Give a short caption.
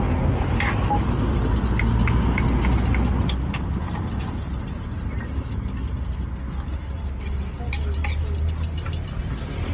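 Utensils clinking and scraping as salad is stirred and mixed.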